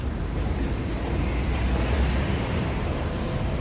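Street traffic: a road vehicle's low rumble runs past, swelling about halfway through and then easing.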